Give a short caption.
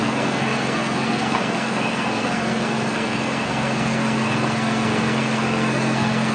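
Heavy rain falling steadily, a continuous even hiss, with a steady low machine hum underneath.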